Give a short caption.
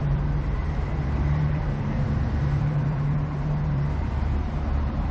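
Street traffic.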